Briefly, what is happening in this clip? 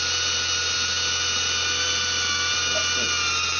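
BetaFPV Aquila16 FPV drone's motors and propellers whining at a steady high pitch, with brief rises in pitch several times as the throttle changes.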